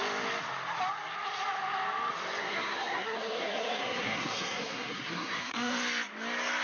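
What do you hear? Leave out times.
Turbocharged SR20DET four-cylinder engine in a Nissan S13 drift car, held at high revs during a drift. Its pitch holds steady.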